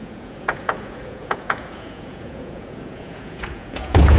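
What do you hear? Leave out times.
Table tennis rally: the ball clicks sharply off the rackets and bounces on the table, mostly in quick pairs, several times over.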